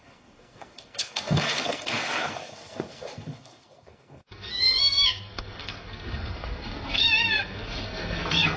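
A ginger kitten meowing three times, short rising-then-falling cries a second or two apart. Earlier, before the meows, there is a brief clattering, rustling noise.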